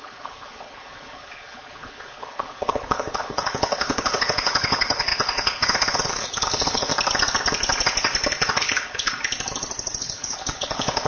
Castlecomer Discovery Centre, Kilkenny, Ireland
Bats feasting on river midgets, Soprano Pipstrelles, Daubentons Bats etc...